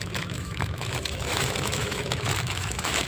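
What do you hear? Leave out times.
Clear plastic packaging of bagged toys crinkling and rustling as the bags are handled.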